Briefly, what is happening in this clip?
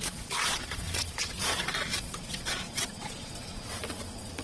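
Bare hands digging and scraping through loose privy soil: irregular scratching and crumbling strokes.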